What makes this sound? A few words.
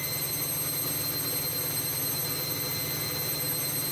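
washing machine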